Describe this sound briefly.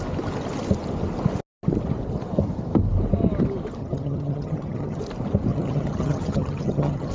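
Paddling a tandem surfski: wing paddle blades splashing in and out of the water and sea washing along the hull, with wind buffeting the microphone.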